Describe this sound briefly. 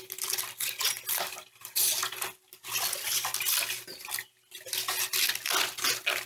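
Dry phragmites reed stalks rustling and crackling in quick, irregular bursts as they are handled, laid against a pole and bound into a bundle.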